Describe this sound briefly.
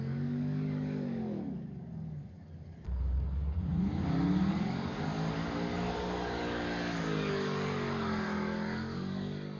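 GM pickup truck engines revving hard, the pitch rising and falling repeatedly. There are two stretches: the first heard from outside.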